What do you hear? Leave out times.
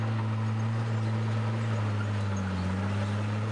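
Caterpillar crawler bulldozer's diesel engine running steadily under load.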